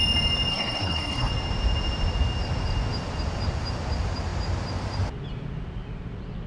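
A high ringing tone, like a struck chime or bell, dying away slowly over a faint hiss; the hiss drops off about four and a half seconds in.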